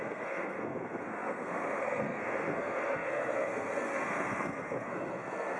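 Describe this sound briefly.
Boeing 767-300ER's twin jet engines running with a loud, steady roar.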